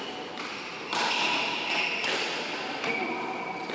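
Badminton rackets striking a shuttlecock: several sharp hits at uneven intervals, the loudest about a second in, each with a short echo from the hall.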